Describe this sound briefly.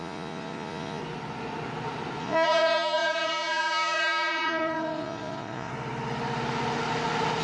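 Diesel-electric locomotive, an EMD GT46MAC (Indian Railways WDG4), and its train: the engine noise builds as it approaches.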